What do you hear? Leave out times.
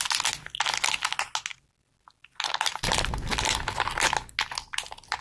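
Plastic candy wrappers being crinkled and torn open by hand, in a series of crackly bursts broken by short silent gaps.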